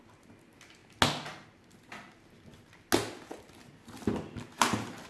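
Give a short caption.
Plastic shrink wrap being torn and peeled off a cardboard board-game box.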